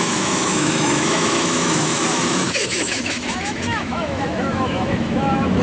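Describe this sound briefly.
Turbocharged diesel engines of pulling tractors running hard under load as they drag a weight-transfer sled.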